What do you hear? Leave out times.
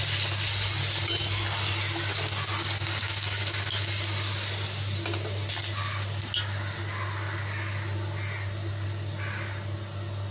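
A puri deep-frying in hot oil in a metal kadhai.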